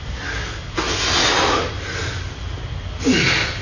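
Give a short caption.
A man breathing hard through exertion during push-ups.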